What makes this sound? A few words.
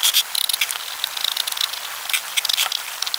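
pen on paper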